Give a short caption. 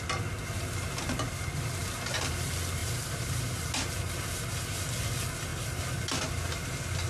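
Tofu cubes and minced garlic frying in a nonstick pan with a light sizzle, while metal tongs click against the pan and tofu as the pieces are turned.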